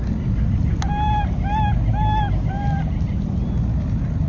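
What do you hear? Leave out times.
Baby macaque crying in short calls that rise and fall in pitch.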